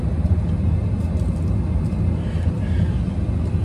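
Steady low rumble of traffic on a busy highway, with no single passing vehicle standing out.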